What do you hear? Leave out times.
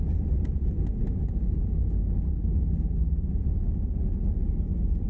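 Airbus A320neo cabin sound during the takeoff roll: the Pratt & Whitney geared turbofan engines at takeoff thrust and the wheels rumbling on the runway make a loud, steady low roar.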